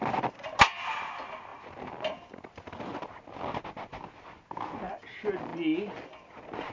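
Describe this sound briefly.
Knocks and clatter from a steel scaffold frame being moved and pinned into its adjustment holes.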